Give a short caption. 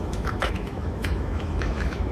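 Scattered light clicks, knocks and clatter of dishes and a cutlery basket being set into a dishwasher's wire racks, over a low steady hum.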